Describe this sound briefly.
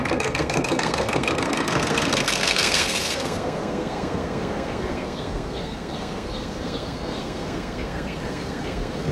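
Blanchard's copying lathe running.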